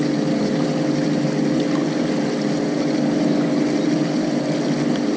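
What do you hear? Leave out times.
Steady, even-pitched drone of a motorboat engine running on the river, over a low hiss of water and air.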